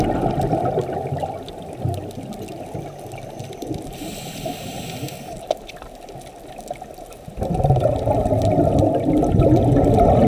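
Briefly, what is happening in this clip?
Scuba diver breathing through a regulator underwater.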